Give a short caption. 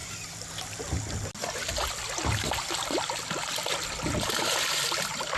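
River water lapping and splashing against the side of a boat, in irregular small splashes and knocks.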